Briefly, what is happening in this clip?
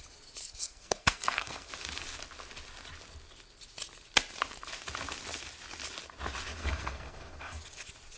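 Hands crushing and squeezing reformed gym chalk and loose chalk powder: an irregular, dry crunching and crumbling with sharp little snaps as pressed pieces break, and a soft dull thud now and then as handfuls are pressed into the pile.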